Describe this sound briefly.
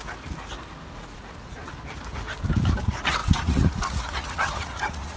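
Two dogs, a Dogo Argentino and a beagle, at play.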